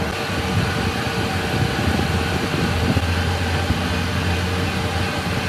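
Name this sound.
lathe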